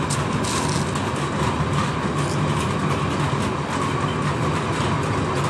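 Steady background hum with hiss, a constant low tone under a wider even hiss.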